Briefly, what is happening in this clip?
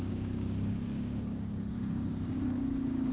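ATV engine running.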